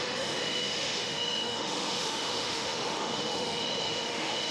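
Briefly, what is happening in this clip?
MiG-29 Fulcrum's twin RD-33 turbofan engines running at low power as the jet taxis: a steady jet rush with a thin high whine that fades and returns.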